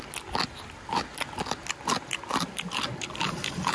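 Mother-of-pearl shells strung on a woven bag's strap clacking against each other as the bag swings, in short sharp clicks about three or four a second, in an uneven rhythm.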